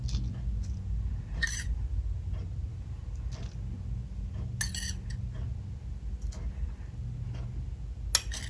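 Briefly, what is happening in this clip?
Metal spoon scooping shredded cheese from a stainless steel bowl.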